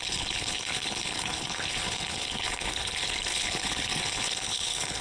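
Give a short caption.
Chicken sausages sizzling in oil in a frying pan on a wood campfire, the sizzle growing louder in steps a few times as they are moved about with a wooden spatula.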